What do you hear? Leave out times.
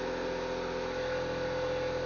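Small airbrush air compressor running with a steady motor hum, under the even hiss of air from the airbrush spray gun.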